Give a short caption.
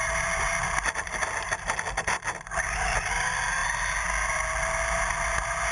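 Radio-controlled car driven at speed on tarmac, heard from on board: rough tyre and road rumble with the motor's whine rising and falling in pitch as it speeds up and slows several times.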